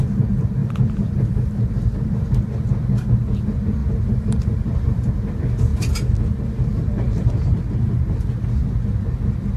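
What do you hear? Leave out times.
Steady low rumble of a train running along the track, heard from inside the carriage.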